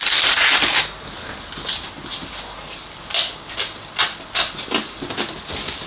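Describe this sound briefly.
Paper takeaway wrapping rustling in two short, loud bursts as a hand takes chips from it, with a run of small sharp clicks of chewing and mouth sounds in between.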